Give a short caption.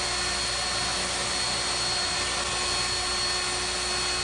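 Table-mounted router running steadily, its roundover bit rounding over the edge of a tempered hardboard fan blade.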